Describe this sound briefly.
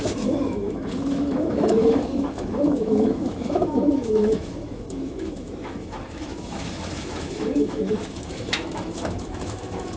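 Several Madrasi pigeons cooing in their loft, a continuous wavering murmur of coos.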